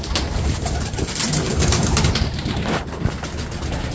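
Pigeons cooing steadily, with some rustling.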